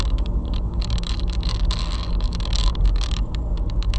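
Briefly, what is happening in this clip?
Cabin noise of a moving car recorded by a windscreen dashcam: a steady low road-and-engine rumble, with frequent irregular clicks and scrapes over it.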